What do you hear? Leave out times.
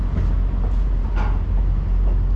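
Metal latches and hinges clanking and knocking as a semi-trailer's rear swing doors are unlatched and swung open, over a steady low engine rumble.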